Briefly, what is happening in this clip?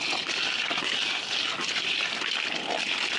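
Water from a garden hose spraying into potted plants and onto wet paving: a steady, faint hiss with light patter.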